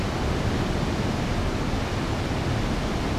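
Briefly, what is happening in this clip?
The Mistaya River rushing through a narrow rock canyon: a steady, loud, unbroken rush of white water.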